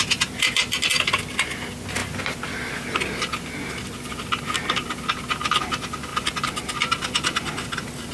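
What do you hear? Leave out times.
Hand ratchet wrench clicking while tightening bolts behind an axle hub flange.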